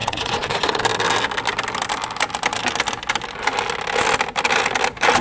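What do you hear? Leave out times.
Plastic roller shutter slats clicking and rattling as the shutter is wound up onto its roller, a quick irregular run of small clicks.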